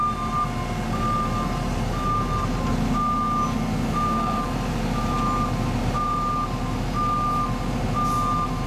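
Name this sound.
backup alarm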